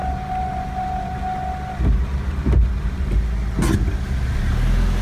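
Japanese railway level-crossing warning bell ringing in a steady pulsing tone, then stopping about two seconds in. A low rumble follows with two sharp knocks, the louder one about two and a half seconds in, and the sound cuts off suddenly near the end.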